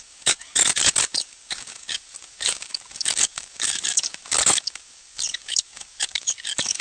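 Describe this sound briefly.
Pencil scratching on paper in quick, irregular strokes as fur is hatched in, the footage sped up so the strokes come as rapid scratchy rustles.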